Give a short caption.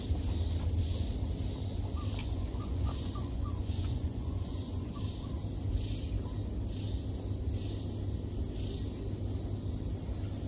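Insects chirring in a steady high-pitched trill, with a low rumble underneath.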